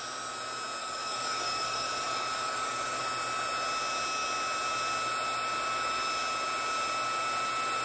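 Heat gun blowing hot air steadily to shrink heat-shrink tubing, its fan running with a thin steady whine, getting a little louder about half a second in.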